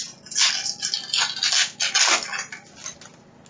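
Wrapper of a basketball trading card pack crinkling and tearing as it is ripped open by hand, in a run of crisp bursts that die away about two and a half seconds in.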